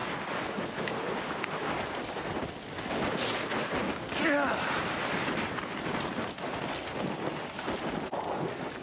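Wind buffeting the microphone of a camera riding on a mountain bike descending a dirt woodland trail, with steady tyre rumble and the bike rattling over roots and bumps. A brief wavering call cuts through about four seconds in.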